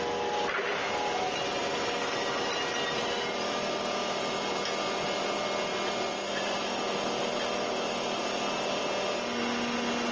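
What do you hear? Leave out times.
Steady hum of metal-forming factory machinery with a few sharp metal knocks.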